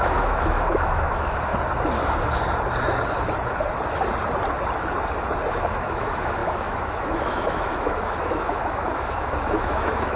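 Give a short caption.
Shallow stream rippling over a stony bed, a steady water sound.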